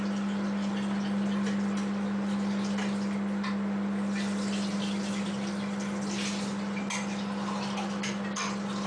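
A 700-watt microwave oven running at full power with a steady low hum, cooking a bowl of cake batter. Scattered faint ticks and crackles sound over the hum.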